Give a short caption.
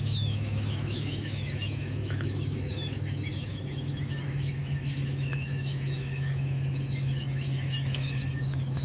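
Small birds chirping repeatedly in quick, short calls. Under them runs a steady low hum that shifts in pitch a few times.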